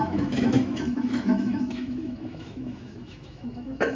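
Indistinct voices of people talking, with a few light clicks in the first second and a half.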